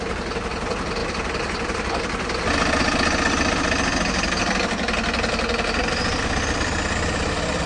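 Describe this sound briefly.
Vehicle engine running amid street traffic noise.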